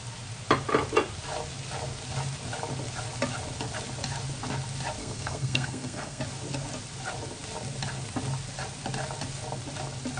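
Vegetables, sausage and dried shrimp sizzling in a non-stick frying pan as a wooden spatula stirs them, with steady light clicks and scrapes of the spatula against the pan. A few louder knocks come about half a second in.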